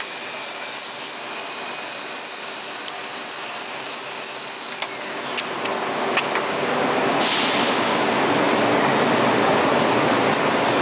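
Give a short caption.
Profile wrapping machine running: a steady mechanical whir and hiss.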